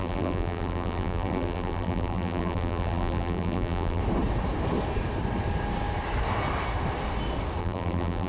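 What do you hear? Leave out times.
Running noise heard inside a JR East E233-0 series electric commuter train at speed: a steady rumble of wheels on the rails with occasional light clicks.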